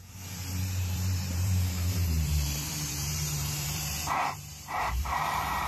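Flush being blown out through the A/C lines: two short hissing blasts, then a long steady hiss of about three seconds, clearing debris and black oil left by a burnt-up compressor. A low mechanical drone runs underneath, its pitch shifting about halfway through.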